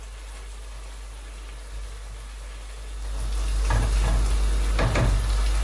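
A wooden spoon stirring food in a nonstick pot, with two short scraping strokes about three and a half and four and a half seconds in. Under it is a low rumble with a hiss that swells partway through and cuts off suddenly at the end.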